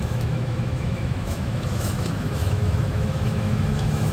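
Street traffic: a motor vehicle's engine running close by, a steady low rumble that grows a little stronger about halfway through.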